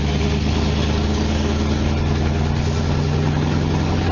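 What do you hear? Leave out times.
Dodge Charger engine running as the car drives along, with a steady low note.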